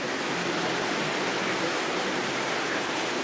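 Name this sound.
mall ambience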